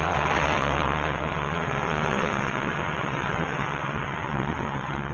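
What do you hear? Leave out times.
Motorbike engine running at a steady cruising speed, heard from the rider's seat, with wind and tyre noise.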